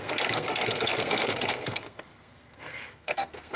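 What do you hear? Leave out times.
Electric home sewing machine stitching a short seam through folded cotton fabric.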